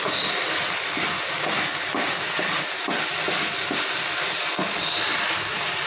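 Spatula stirring and scraping crumbled shark fish (sura puttu) in a frying pan over a high flame, a steady sizzle with scraping strokes about twice a second. This is the final dry-frying stage that makes the crumble separate and fluffy.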